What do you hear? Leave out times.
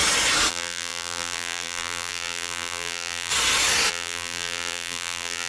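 Water from a hose spray nozzle hissing as it is sprayed through an air conditioner's dirt-clogged condenser coil to wash it out.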